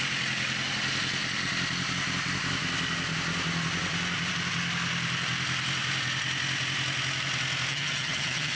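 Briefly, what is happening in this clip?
BMW S1000RR inline-four engine idling steadily.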